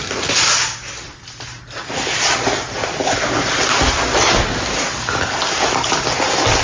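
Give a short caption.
Rustling and crinkling of a rolled diamond painting canvas and its plastic cover sheet as it is unrolled and smoothed flat on a wooden table by hand.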